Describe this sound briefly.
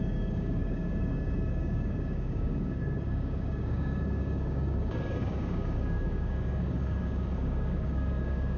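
Airbus H125 (AS350 B3) helicopter running steadily, heard from the cockpit: a loud low drone from the main rotor and single turboshaft engine, with several steady high whine tones on top.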